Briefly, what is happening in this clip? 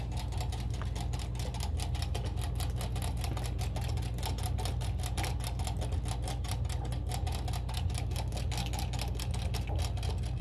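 Rabbit drinking from a cage water bottle's metal sipper spout.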